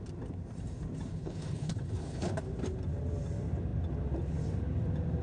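Car engine and road noise heard from inside the cabin, getting gradually louder as the car accelerates along the lane, with a couple of sharp clicks about two seconds in.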